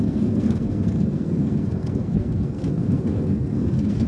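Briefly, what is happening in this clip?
Light aircraft engine running at low power on short final.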